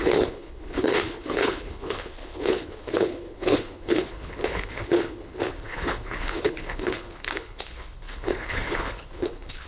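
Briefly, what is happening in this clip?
Close-miked crunching and chewing of a crumbly green food eaten by the spoonful.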